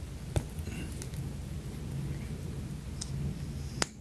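Small clicks and rustles from handling a plastic mascara tube. A sharp click about half a second in and a louder one about four seconds in, as the cap is twisted open, over a low steady hum.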